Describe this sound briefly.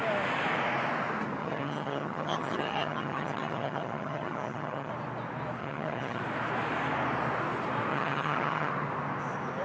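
Cars passing on a city street, about four swelling in and fading away one after another, with people's voices in the background.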